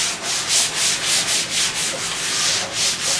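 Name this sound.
chalkboard eraser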